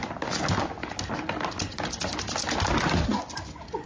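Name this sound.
plastic bag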